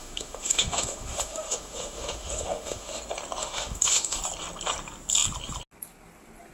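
Close-miked eating of noodles: a mouthful slurped in off a fork, then chewed with wet smacks and clicks. The sounds stop suddenly about five and a half seconds in, leaving only a few faint mouth clicks.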